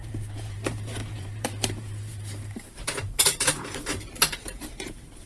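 Fingers picking and scratching at the bottom flap of a cardboard toy box, making scattered clicks and scrapes that grow busier in the second half. A steady low hum in the background stops about halfway through.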